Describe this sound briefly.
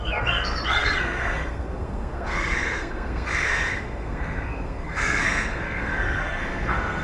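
Rooks cawing with harsh, repeated calls.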